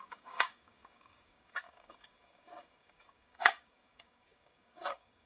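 Loose metal weight plate sliding and clicking inside a plastic model railway coach as it is tilted in the hand: five short, sharp clicks about a second apart, the sign that the plate is not held firmly in the car.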